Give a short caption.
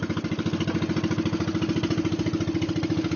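Engine of a motorized outrigger boat running steadily at cruising speed, a fast, even putter with no change in pace.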